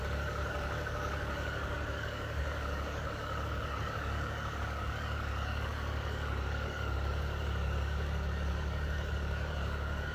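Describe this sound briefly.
Triumph Tiger 1050 Sport's three-cylinder engine idling steadily, with no revving.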